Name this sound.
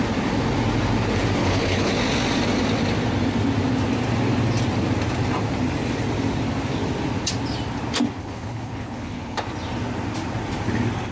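vehicle engine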